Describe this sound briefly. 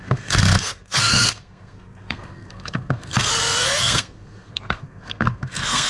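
Cordless drill with a Phillips bit backing screws out of a plastic washing-machine door ring. The drill runs in about eight short bursts, its motor whine rising in pitch at each start, with small clicks between the runs.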